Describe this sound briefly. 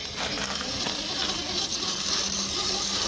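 Radio-controlled rock crawler climbing bare granite.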